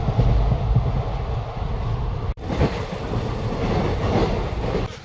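Moving passenger train heard from inside an Indian Railways sleeper-class coach: a steady low rumble of the running coach, broken for an instant about two and a half seconds in.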